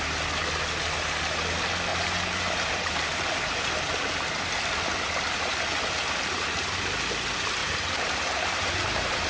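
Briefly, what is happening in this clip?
Water rushing and swirling steadily in a whirlpool vortex as it drains down the funnel.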